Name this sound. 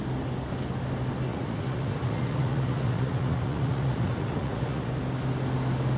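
engine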